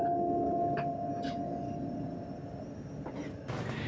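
Canon imagePROGRAF PRO-4000 large-format inkjet printer feeding in a sheet of paper: its feed motor runs with a steady whine that slowly fades over about three seconds, with a click about a second in.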